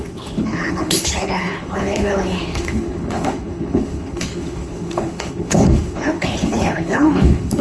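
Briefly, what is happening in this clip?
Ceramic lid of a pottery mug clinking and scraping against the mug as it is worked loose.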